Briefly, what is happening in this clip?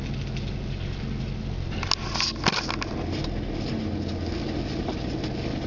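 Opel Kadett C's four-cylinder engine running steadily while the car drives slowly, heard from inside the cabin.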